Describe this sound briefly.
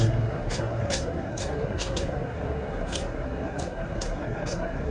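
Fresh coriander being cut by hand with a small blade.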